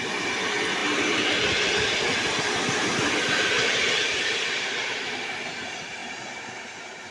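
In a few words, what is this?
passenger train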